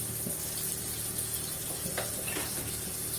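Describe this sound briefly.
Water spraying steadily from a handheld shower head onto a small dog in a bathtub as he is wetted and washed.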